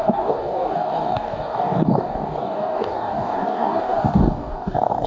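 Water rushing at a waterfall: a steady rush with irregular gurgling and low thumps.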